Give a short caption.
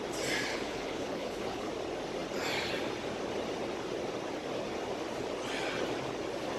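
Steady room noise with a handful of short, forceful breaths from a man doing barbell back squats.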